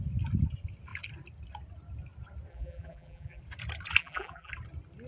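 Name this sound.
water splash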